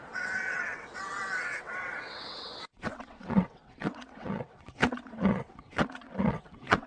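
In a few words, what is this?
horse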